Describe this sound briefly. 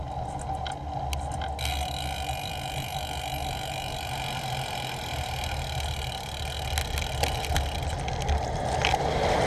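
Steady wind and road rumble on a bicycle-mounted action camera riding along a rough lane.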